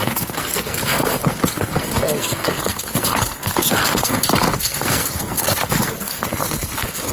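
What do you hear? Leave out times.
Footsteps on packed snow and straw: people's boots and a dairy cow's hooves walking along in an irregular run of steps.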